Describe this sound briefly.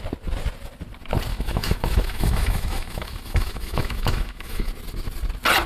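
Whiteboard duster wiping marker off a whiteboard in a rapid run of rubbing strokes.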